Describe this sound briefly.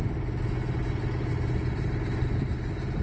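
Diesel engine of a mobile crane running steadily as it hoists a steel roof truss.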